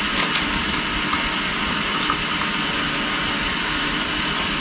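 Steady hiss with a few faint light clicks of steel forceps working a hook out of a walleye's mouth.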